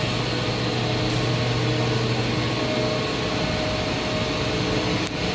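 Wire and cable extrusion line running at speed: a steady machine drone with a low hum and several steady tones over a constant noise.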